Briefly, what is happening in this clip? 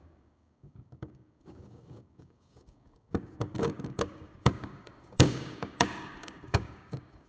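3D-printed plastic socket organizer rails being handled on a table: sharp knocks as pieces are set down, with stretches of plastic sliding and rubbing.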